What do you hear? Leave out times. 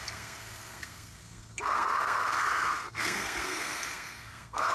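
A man breathing forcefully in and out through pursed lips with a hand held before his mouth, paced to a metronome count as a lung-building drill.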